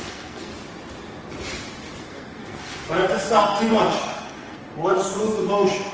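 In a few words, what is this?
karate practitioner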